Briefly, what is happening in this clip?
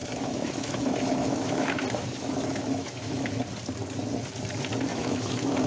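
Drum-type chicken plucker running, its spinning drum tumbling a wet chicken against rubber plucking fingers while a garden hose sprays water into the tub: a steady wash of splashing water with a running hum and many small knocks.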